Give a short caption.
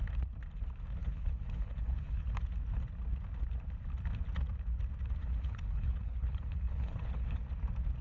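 Vehicle driving slowly over a rocky off-road trail, heard from inside the cab: a steady low engine and road rumble with frequent knocks and rattles as it jolts over the stones.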